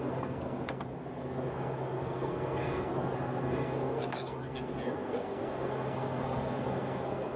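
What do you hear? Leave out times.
Steady low drone of an airliner's cabin heard from inside the aircraft lavatory, with scattered small clicks over it. A baby's faint laughs and babbling come and go.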